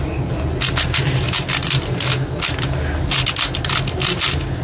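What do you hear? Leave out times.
A 4x4 plastic puzzle cube being turned by hand.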